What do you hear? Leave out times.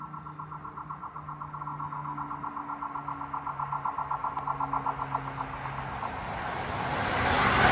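An Amtrak train hauled by an ACS-64 electric locomotive approaches, first heard as a steady hum with a fast pulsing tone.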